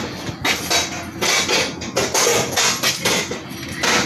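A cardboard shipping box being handled: about half a dozen irregular scrapes and knocks, the loudest about four seconds in.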